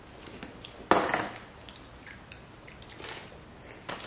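A crunchy chocolate sandwich cookie being bitten and chewed: one loud, sharp crunch about a second in, then faint crunches and clicks.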